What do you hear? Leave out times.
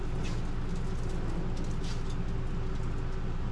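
A steady low mechanical hum.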